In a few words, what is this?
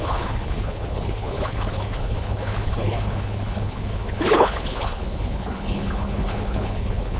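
lake waves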